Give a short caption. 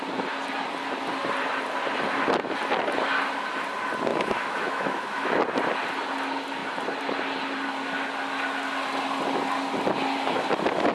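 Airbus A330-300's Rolls-Royce Trent 700 turbofans running near idle as the airliner slows and taxis after landing: a steady hum with a higher whine. Wind buffets the microphone throughout, with frequent crackling gusts.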